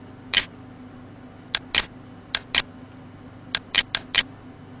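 Computer mouse button clicking nine times: a single click, then two quick pairs, then a quick run of four.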